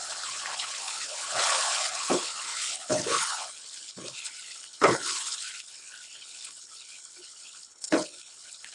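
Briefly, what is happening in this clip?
Wooden spatula knocking and scraping against a wok as a meat curry is stirred, in short irregular strokes, over the faint steady hiss of the simmering pot.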